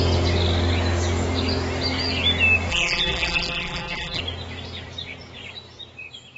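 Many small birds chirping and twittering over a steady low hum. The whole sound fades out gradually to silence near the end.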